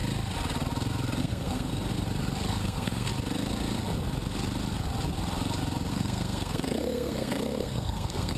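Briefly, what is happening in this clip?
Dirt bike engine riding under load, its pitch rising and falling constantly as the throttle is worked on a trail, heard from the rider's helmet.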